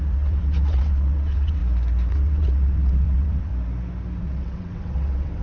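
A low steady rumble throughout, with a few faint crisp rustles and clicks about one to three seconds in as a cardboard perfume sample card is handled and turned over.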